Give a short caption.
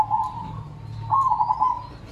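Zebra dove (merbok) singing.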